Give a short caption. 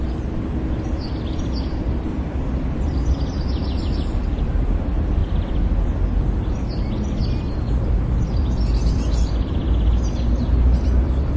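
City park ambience: a steady low rumble of distant traffic with small birds chirping on and off throughout.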